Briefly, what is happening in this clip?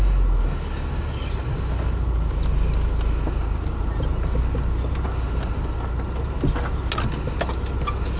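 Car driving slowly along a snowy forest track, heard from inside the cabin: a steady low rumble of engine and tyres, with a few scattered small clicks and creaks.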